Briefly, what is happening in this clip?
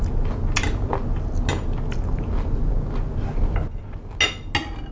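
Metal spoon and fork clinking and scraping against a ceramic plate while a person eats a squid salad, with chewing in between. There are scattered sharp clinks.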